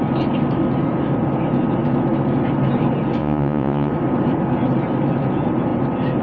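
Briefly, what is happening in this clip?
Steady cabin noise of an airliner in flight: a constant rush of engine and airflow with a thin, steady whine over it.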